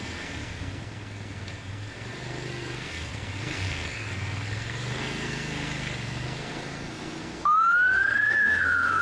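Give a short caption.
Engines of an emergency ambulance and a motorcycle moving off through traffic.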